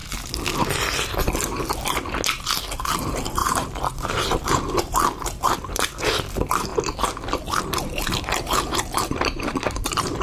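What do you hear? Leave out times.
Close-miked crunching and chewing of crispy battered fried chicken: a long, dense run of crackly bites as the coating breaks between the teeth.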